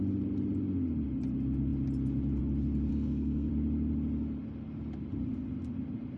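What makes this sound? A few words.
car engine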